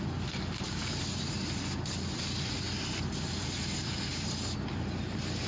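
Hand-held hose spray gun hissing steadily as it sprays a liquid fruit nutrient onto a bunch of grapes, the spray easing briefly twice in the last couple of seconds.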